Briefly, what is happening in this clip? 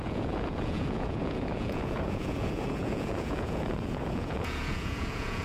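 Road traffic.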